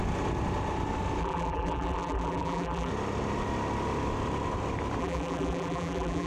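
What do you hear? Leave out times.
A 270 cc four-stroke kart engine running hard on track.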